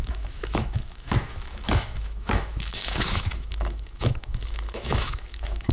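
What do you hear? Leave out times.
Thick blue slime being squeezed and kneaded by hand, making irregular sharp squelching clicks and pops.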